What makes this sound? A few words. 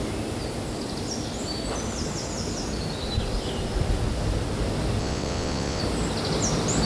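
songbird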